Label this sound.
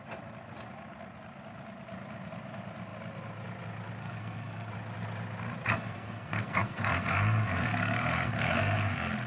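truck engine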